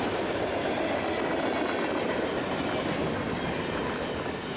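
Freight cars rolling past: a steady rumble with wheels clattering over the rails, easing slightly near the end.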